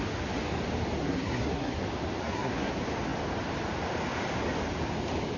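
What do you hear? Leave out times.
Ocean surf breaking and washing up onto a sandy beach: a steady rush of white water.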